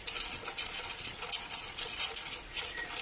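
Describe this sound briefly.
Hand assembly of a mini tiller's metal fittings and control cable.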